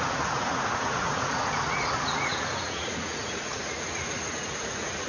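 Stream water rushing over rocks, with a thin steady high insect drone and a few short bird chirps. After about two and a half seconds the water sound drops away, leaving the insect drone and forest ambience.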